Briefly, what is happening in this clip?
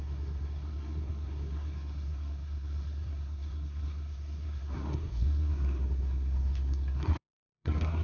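A motor vehicle driving past on the street.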